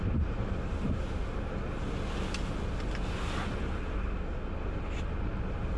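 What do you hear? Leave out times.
Steady low rumble of city traffic around a car stopped in traffic, with a few short dull thumps.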